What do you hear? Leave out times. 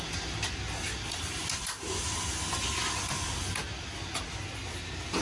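A plastic wheel cover being pressed and knocked into place by hand on a car's steel wheel: scattered sharp clicks and taps at irregular intervals. Under them runs a steady low rumble like an engine running.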